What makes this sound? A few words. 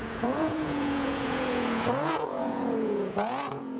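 car exhaust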